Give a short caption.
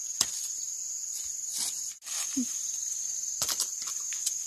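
A steady, high-pitched insect chorus that runs unbroken, with scattered sharp clicks and snaps over it.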